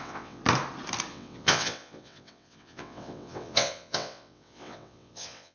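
Hollow plastic clacks and knocks from a Thomas & Friends TrackMaster quarry playset being folded shut and stood on a wooden table, a string of irregular sharp clicks; the sound cuts off suddenly near the end.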